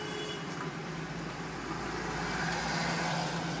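Steady low hum of a 2009 Ford Focus's 1.8-litre four-cylinder engine idling.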